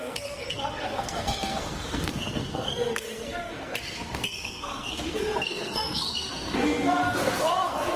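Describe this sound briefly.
Basketballs bouncing on a wooden gym floor during a scrimmage, with players' voices calling out, all echoing in a large hall.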